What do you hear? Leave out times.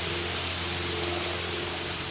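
Steady background hiss with a low hum underneath and no distinct events: the outdoor ambience of the recording.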